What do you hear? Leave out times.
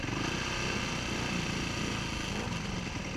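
Dirt bike engines running: a steady idle close by.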